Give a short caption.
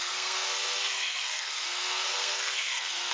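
Angle grinder working the edge of a curved steel plate: a loud, harsh grinding hiss.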